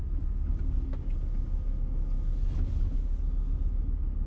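Scania S500 truck's diesel engine and drivetrain rumbling, heard from inside the cab as the tractor unit rolls slowly and turns, with a couple of faint ticks over the steady low rumble.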